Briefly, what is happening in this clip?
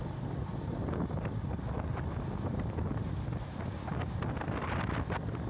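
Wind buffeting the microphone of a moving vehicle over a steady low rumble of engine and road noise, with occasional short knocks or rattles.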